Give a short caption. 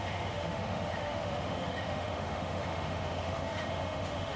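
Diesel locomotives of a CSX coal train passing close by.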